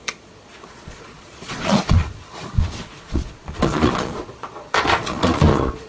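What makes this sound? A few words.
knocks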